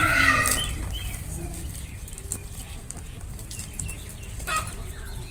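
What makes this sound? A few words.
corn shelling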